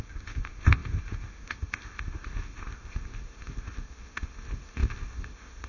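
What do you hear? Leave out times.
Mountain bike rattling down a rocky dirt trail: frequent sharp clicks and knocks from the bike jolting over stones, over a steady low rumble of wind buffeting the microphone and tyres rolling on dirt.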